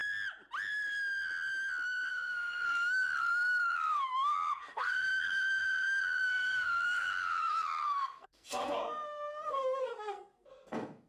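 A woman screaming in pain, three long high screams in a row, as a lighter flame is held to her hand, then shorter falling cries near the end.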